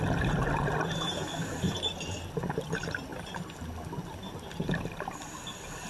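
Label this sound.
scuba bubbles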